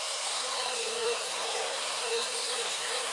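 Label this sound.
angle grinder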